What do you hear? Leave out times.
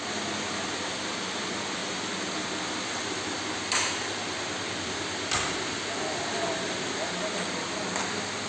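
Steady room hiss like a fan or air conditioner running.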